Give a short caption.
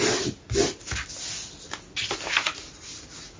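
A sheet of paper being folded and creased by hand into a paper airplane: irregular rustles, crinkles and soft taps as fingers press and run along the folds.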